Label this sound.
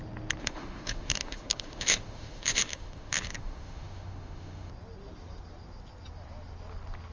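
fishing reel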